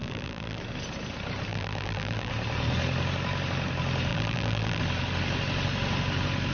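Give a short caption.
A small motorboat's engine running steadily.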